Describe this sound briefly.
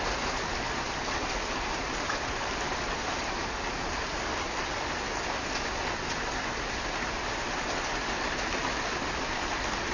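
Steady rain falling, an even continuous patter with a few sharper drop ticks here and there.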